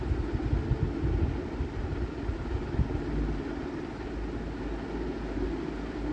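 Steady mechanical hum, with a spatula stirring and scraping thick rose petal jam around a steel pot.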